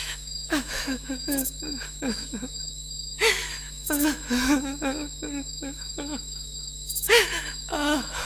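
Night insects, crickets, trilling in a steady high drone, with short low wavering calls coming and going over it.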